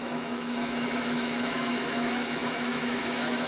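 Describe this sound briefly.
Bandsaw running with a steady motor hum while its blade cuts through material, giving a hissing cutting noise that swells and fades in stretches.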